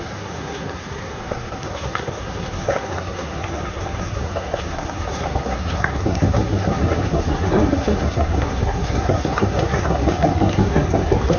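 Large stainless-steel pot of water boiling on a gas stove, bubbling with many small pops and growing gradually louder.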